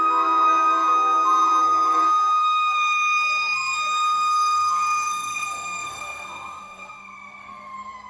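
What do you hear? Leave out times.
Fire rescue truck responding with sirens.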